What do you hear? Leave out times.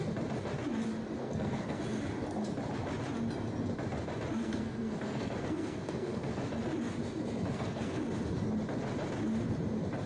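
Loaded coal hopper cars of a freight train rolling past at speed, steel wheels clattering over the rail joints in a steady, unbroken run, with wind buffeting the microphone.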